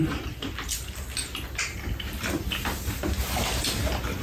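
Two people eating at a table: spoons and chopsticks clicking lightly against ceramic bowls, with mouth sounds of chewing. A short voice sound right at the start.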